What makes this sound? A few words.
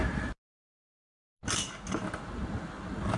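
handling noise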